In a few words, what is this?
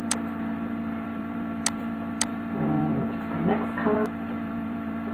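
mouse click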